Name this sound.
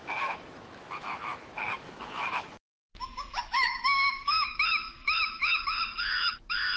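animal calls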